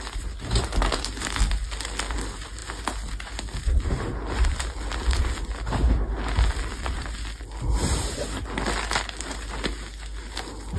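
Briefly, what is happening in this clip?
Soft gym chalk blocks dusted with baby powder being squeezed and crumbled by hand.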